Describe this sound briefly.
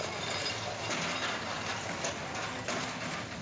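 Komatsu PC210 excavator's diesel engine running steadily while its bucket breaks through brick and concrete walls, with repeated cracks and crashes of falling masonry.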